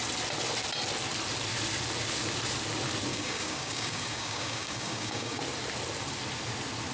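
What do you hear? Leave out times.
Pounded chili, shallot, garlic and dried-shrimp paste sizzling steadily in hot oil in a wok as it is stir-fried, with scattered sharp clicks and knocks of the spatula against the pan.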